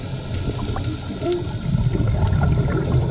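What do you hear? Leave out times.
Muffled underwater noise through a camera housing: a scuba diver's regulator exhaust bubbling in long stretches.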